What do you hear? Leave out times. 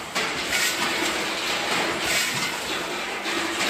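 Automatic candy packing line running: a multihead weigher and vertical form-fill-seal bagger with a continuous mechanical rattle and rapid clacking as wrapped candies drop through the steel weigh hoppers.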